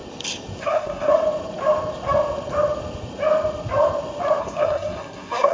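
Beagle baying in a steady run of short, pitched barks, about two a second, starting about a second in: the cry of a hound running a rabbit's scent trail.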